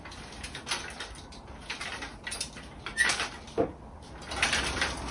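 Blanket fabric rustling as it is spread over the metal rod of a drying rack, with two brief squeaks a little past halfway.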